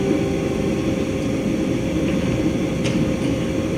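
The last acoustic guitar note dies away within the first moment, leaving steady low room noise, with one faint click about three seconds in.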